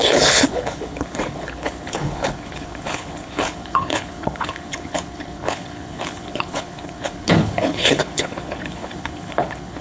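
Close-miked eating sounds: faint chewing and wet mouth clicks of a person eating chicken rice porridge, with a wooden spoon scooping from a ceramic bowl. Two louder brief noises stand out, about half a second and seven and a half seconds in.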